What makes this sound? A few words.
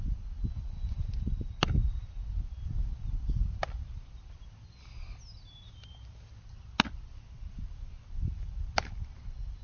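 baseball glove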